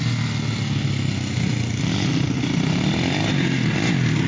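Dirt bike engine running steadily under throttle.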